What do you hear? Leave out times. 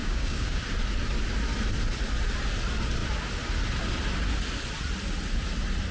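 Traffic on wet city streets: a steady hiss of tyres on the wet road.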